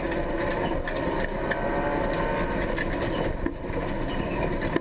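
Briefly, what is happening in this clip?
Rally car engine running hard, heard from inside the stripped, roll-caged cabin. Its pitch rises and falls as it revs, with several brief dips in level.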